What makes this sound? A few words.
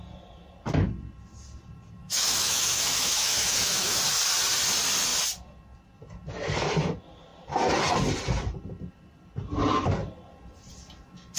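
spray gun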